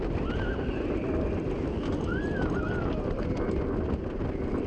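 Vekoma Bermuda Blitz steel roller coaster train running fast along its track, a steady heavy rumble of wheels and wind buffeting the on-board microphone. Short high cries rise and fall over it a few times.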